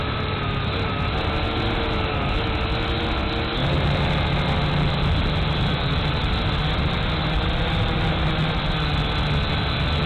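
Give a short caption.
Quadcopter drone's electric motors and propellers, heard close up from the drone's own camera.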